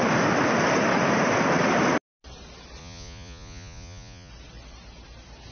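Floodwater torrent rushing, a loud steady wash of water noise that cuts off abruptly about two seconds in. It is followed by the quieter rush of floodwater in a street with a low rumble, and near the end a faint steady high tone.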